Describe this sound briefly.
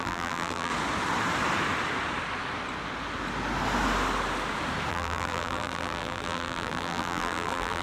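Street traffic.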